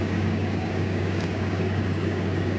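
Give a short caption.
Steady cabin noise inside a Boeing 747-400 on the ground with its engines at low thrust: an even low hum over a constant rushing drone, not yet rising into the takeoff roll.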